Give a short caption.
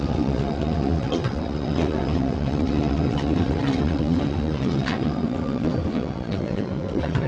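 Cabin noise inside a moving LiAZ 5292.65 bus: a steady low drone of the engine, drivetrain and road, with a faint hum and scattered clicks and knocks from the body and fittings.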